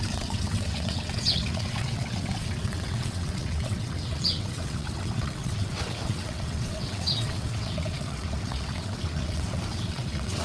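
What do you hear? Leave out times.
Water trickling and pouring into a small garden pond from its rock waterfall, a steady low splashing.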